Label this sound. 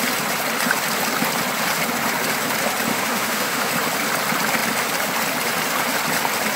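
creek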